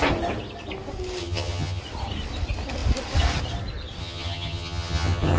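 Rustling and crackling of leafy green cattle fodder being gathered up by hand, in several short bursts.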